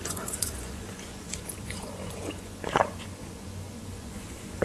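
Soft mouth sounds of a person chewing, then sipping a drink from a mug, with a short gulp near the end.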